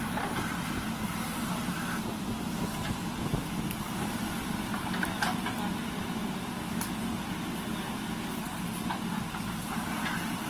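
JCB backhoe loader's diesel engine running steadily under digging load as the rear backhoe arm scoops and swings soil, with a few short sharp knocks from the bucket and arm.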